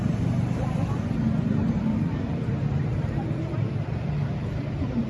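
Busy city street ambience: vehicle traffic running steadily, with voices of people talking nearby.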